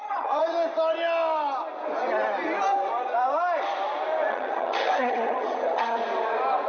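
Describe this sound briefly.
Arena crowd talking.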